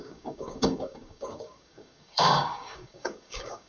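Light clicks, taps and rustles of a cardboard mock-up being handled and pressed into place against the edge of a truck's aluminium flatbed, with one louder rustling noise about two and a half seconds in.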